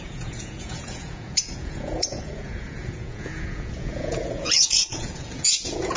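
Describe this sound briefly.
Fischer's lovebirds giving short, sharp, high-pitched chirps at irregular intervals.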